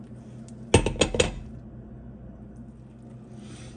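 Kitchenware clinking: four quick, ringing clinks about a second in, then only a low background hiss.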